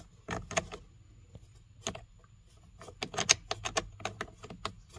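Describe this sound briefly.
Steering wheel retaining nut and lock washer being threaded onto the steering shaft by hand: irregular light metallic clicks and clinks, with a few sharper knocks.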